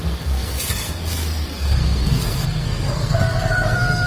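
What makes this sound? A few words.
rooster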